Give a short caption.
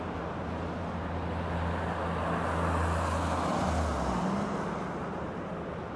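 Road traffic on a snow-covered highway.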